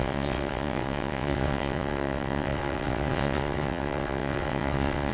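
Steady road and engine noise of a car driving at speed, picked up inside the cabin by a dashcam microphone.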